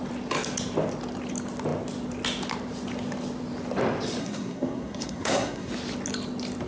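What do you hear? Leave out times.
Close-up chewing and biting into breaded fried chicken.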